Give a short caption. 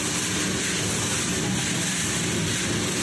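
Steady machine noise with a low hum from a motor-driven rotating drum chickpea roaster running with its burner lit.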